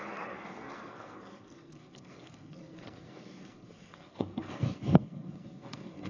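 Applause in a large assembly hall dying away over the first second or so, leaving a quiet hall. Near the end there are a few sharp knocks, the loudest about five seconds in.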